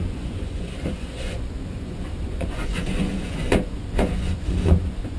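Thin aluminum sheet being handled and flexed against a wooden trailer wall, giving soft rustling and a few short knocks, the clearest about four and five seconds in.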